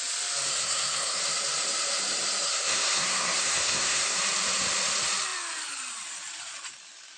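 Hammer drill boring into a cinder-block wall with a masonry bit, the hammer action running loud and steady for about six seconds; then the trigger is let go and the motor winds down.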